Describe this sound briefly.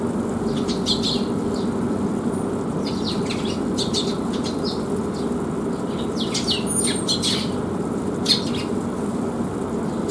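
Small birds chirping: many short high chirps scattered throughout and a few thin high rising calls, over a steady low background rumble.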